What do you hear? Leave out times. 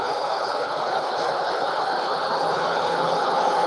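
HO-scale model diesel locomotives running, their Tsunami 2 DCC sound decoders playing diesel engine sound through tiny tablet and sugar-cube speakers. It is a steady engine drone under a hiss, with a thin high whine above, growing slightly louder as the units approach.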